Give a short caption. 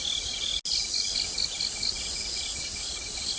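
Insects chirping.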